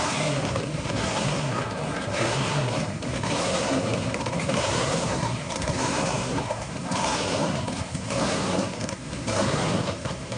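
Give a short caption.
Blown V8 of a first-generation Camaro drag car revved in quick repeated blips at the starting line.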